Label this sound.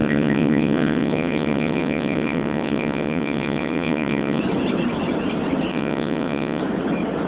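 bird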